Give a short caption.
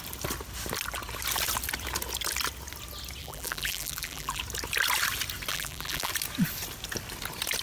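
A hand sloshing and groping through shallow muddy water in a mud hole, with irregular small splashes and trickles, and a few sharp ticks.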